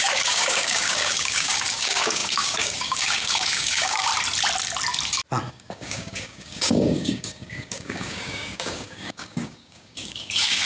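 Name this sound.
pouring water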